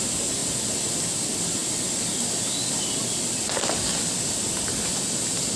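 A bite into a slice of yellow watermelon: a short cluster of wet clicks about three and a half seconds in, over a steady high hiss.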